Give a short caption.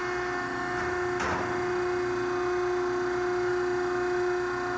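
BACE V63OCC vertical baler's electric motor and hydraulic pump running with a steady whine as the platen is driven down.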